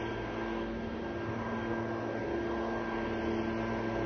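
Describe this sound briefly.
An engine running steadily.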